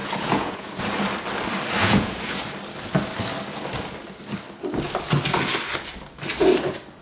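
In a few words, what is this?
packing peanuts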